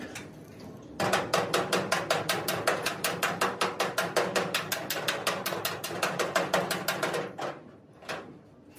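A hand hammer striking the steel frame of an excavator cabin in a fast, even run of metal-on-metal blows, about seven a second for about six seconds, then a few single knocks.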